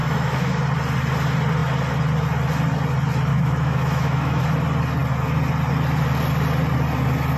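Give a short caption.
Shantui SD16 crawler bulldozer's diesel engine running steadily as it pushes earth.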